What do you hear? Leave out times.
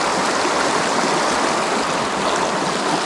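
Shallow rocky creek rushing and gurgling over riffles, a steady water noise.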